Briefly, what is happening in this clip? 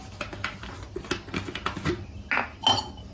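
Light ticks and taps of steel kitchenware on a stovetop.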